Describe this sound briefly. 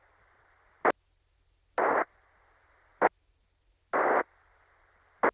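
Radio audio off a 2 m FM amateur repeater.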